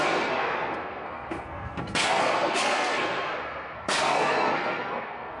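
Gunshots echoing in an indoor shooting range, five shots at uneven spacing, each a sharp crack followed by a long reverberating tail.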